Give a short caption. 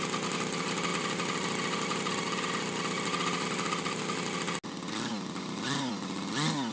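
O.S. 160 twin-cylinder engine of a radio-controlled model helicopter running steadily.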